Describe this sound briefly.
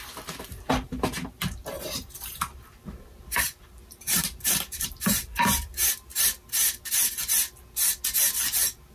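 Plastic packaging crinkling and tearing as a salmon fillet is unwrapped.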